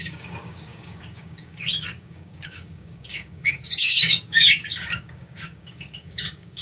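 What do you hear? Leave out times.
A flock of Fischer's lovebirds calling: shrill chirps and squawks in irregular clusters, with quieter gaps between.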